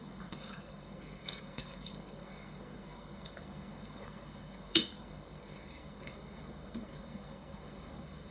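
A metal fork clinking against a ceramic plate while eating: a few light clinks, one sharp louder clink about five seconds in, and another near the end.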